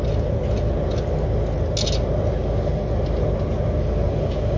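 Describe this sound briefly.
Steady low drone of an idling vehicle engine, with a few light metallic clinks of a hand wrench on bolts.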